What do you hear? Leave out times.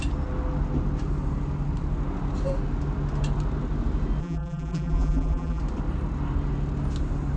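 School bus engine running steadily, heard from inside the bus as it creeps forward and stops.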